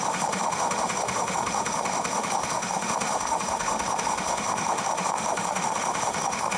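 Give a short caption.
Mamod SP8 model live-steam stationary engine running steadily on a small regulator opening: a fast, even beat of rapid steam chuffs and mechanical clatter.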